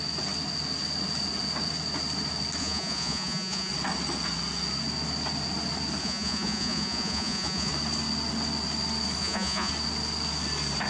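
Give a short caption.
Doosan DX225LC crawler excavator's diesel engine and hydraulics running steadily under load, with a constant high whine over the engine note and scattered light metallic clanks.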